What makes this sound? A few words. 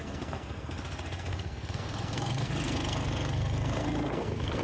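motorcycle engine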